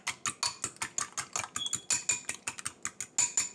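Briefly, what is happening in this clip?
A metal fork beating eggs in a glass bowl.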